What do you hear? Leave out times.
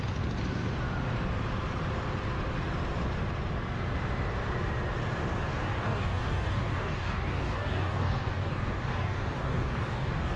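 Motorbike and scooter traffic heard from a moving motorbike: a steady, loud low rumble of engines and road noise that does not let up.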